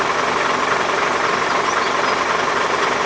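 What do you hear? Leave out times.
A steady engine hum that holds the same level and pitch throughout, like a motor idling.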